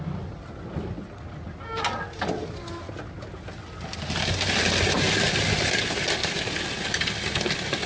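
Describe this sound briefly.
Tractor engine running as it pulls a disc plough through dry soil.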